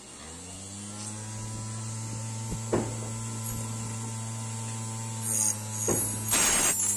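The 12-volt DC motor of a homemade key cutting machine switches on and spins up within about a second to a steady hum. A short click comes about two and a half seconds in. Near the end, harsh rasping bursts come as the cutter wheel bites into the brass key blank.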